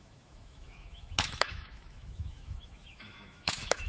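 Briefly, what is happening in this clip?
VX7 green-gas airsoft pistol firing single sharp shots.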